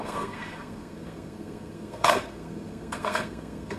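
Chef's knife slicing almonds on a wooden cutting board: a faint tick, then two sharp knocks of the blade on the board about a second apart.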